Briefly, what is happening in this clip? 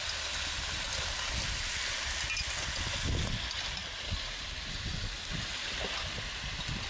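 Blue crabs sizzling in curry sauce in a pot over a charcoal fire, stirred with a metal fork that clicks and scrapes against the pot now and then.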